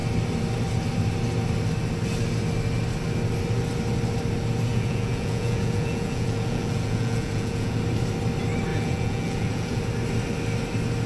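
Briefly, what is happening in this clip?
Combine harvester running steadily under load while cutting soybeans, heard from inside the cab: an even low drone from the engine and threshing machinery, with a faint steady whine above it.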